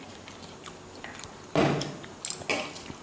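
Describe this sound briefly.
People eating halved boiled eggs: quiet chewing with small scattered clicks and taps of fingers on plates.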